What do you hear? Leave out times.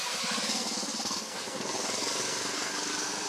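A motor vehicle, likely a motorbike, passes.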